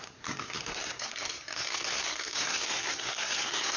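Thin plastic bag crinkling as it is gripped and lifted out of a box, growing louder about halfway through.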